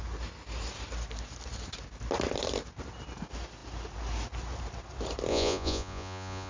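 Brief rustling, crinkling noises, the loudest about two and a half seconds in and another about five and a half seconds in, over a low steady rumble.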